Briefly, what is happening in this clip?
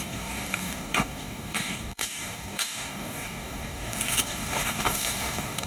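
Cleaver chopping lemongrass on a round wooden chopping block: irregular sharp knocks, sometimes in quick runs of several, sometimes single, with short pauses between.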